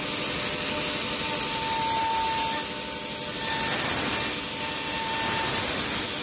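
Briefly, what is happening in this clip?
CNC milling machine engraving a metal die blank with a fine-pointed cutter, with a steady hiss from a nozzle aimed at the cutter. A high tone from the cutting comes and goes.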